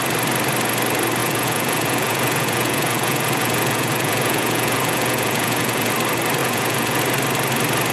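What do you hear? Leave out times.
A steady mechanical drone from a running motor or engine, even and unchanging, with no distinct knocks or clicks.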